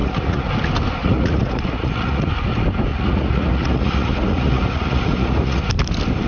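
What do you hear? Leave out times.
Steady wind noise buffeting the microphone of a camera on a road bike ridden at race speed, a dense low rumble.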